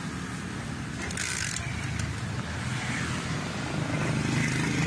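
A motorcycle engine runs steadily under way, with road and wind noise around it. There is a short hiss about one and a half seconds in, and the engine grows louder over the last couple of seconds.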